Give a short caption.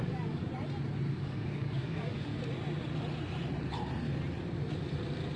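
Street ambience: a steady low hum of motorbike and road traffic, with people's voices talking in the background.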